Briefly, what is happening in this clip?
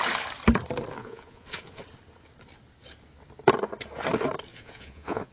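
Water sloshing and pouring.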